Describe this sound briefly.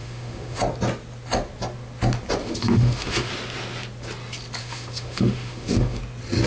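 Carving knife slicing shavings off a small wooden figure: a short scrape with each cut, over a dozen strokes at an uneven pace, over a steady low hum.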